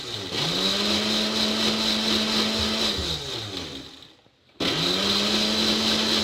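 Electric countertop jar blender grinding Oreo cookies with milk, cream and sugar into a shake. The motor spins up at once to a steady whine, winds down, is switched on again about four and a half seconds in, and winds down again near the end.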